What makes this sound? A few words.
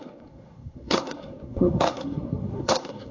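pistol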